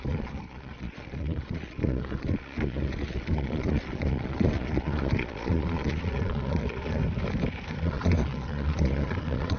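Wind buffeting the microphone of a camera riding along on a moving mountain bike, a continuous low rumble with uneven gusts.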